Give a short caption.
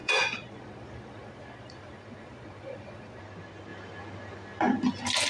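Metal ladle clinking against a pot and a glass jar while banana mash is scooped into the jar.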